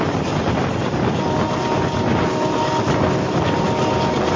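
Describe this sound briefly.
Steady wind and running noise of a fast-moving train, heard from alongside the train.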